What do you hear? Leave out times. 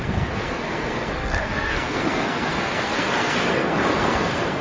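Rough surf breaking and washing up the beach, a steady noise of waves, with wind on the microphone.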